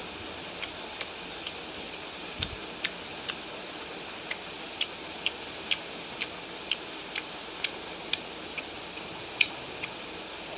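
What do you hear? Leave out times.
A person chewing mutton biryani with sharp, wet mouth clicks and lip smacks.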